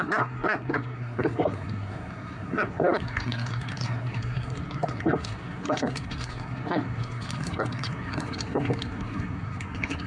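Domestic ducks quacking: a quick run of short quacks at the start, a pair about two and a half seconds in, then single quacks about a second apart.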